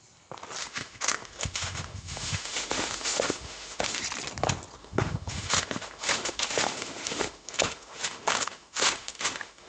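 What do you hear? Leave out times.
A person walking through dense scrub and dry grass: irregular footsteps with leaves and stems brushing and crackling against them, stopping and starting with short pauses.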